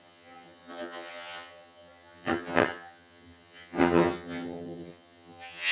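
Flowerpots and small objects being moved off a windowsill and set down on a glass-topped table: a soft rustle, two knocks about a second and a half apart, then a run of quick clicks and rattles near the end.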